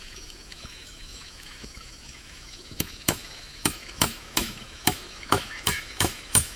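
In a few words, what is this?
wood knocking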